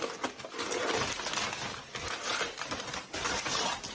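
Continuous crackling and crinkling of packaging as a ceramic plant pot is unwrapped and turned over by hand.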